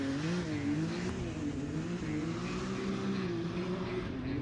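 Can-Am Maverick X3 Turbo's turbocharged three-cylinder engine revving hard as the side-by-side pulls away and spins donuts, its revs rising and falling again and again, with tyres spinning in the mud.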